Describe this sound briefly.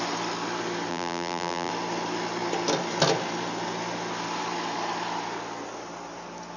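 Dehumidifier running.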